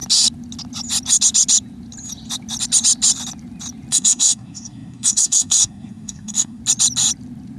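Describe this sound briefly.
Chickadee nestlings begging in the nest box.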